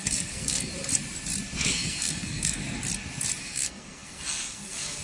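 Ratchet spanner clicking, about two or three clicks a second, as it turns a bolt on a nail-clipper making machine. The clicking stops about four seconds in, leaving a steady low machine hum.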